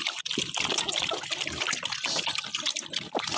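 A group of piglets eating feed from a bamboo trough, a dense, irregular run of quick smacking and slurping chews.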